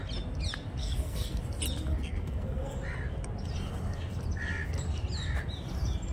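Birds calling in woodland: many short, scattered chirps and a few harsher calls, over a steady low rumble.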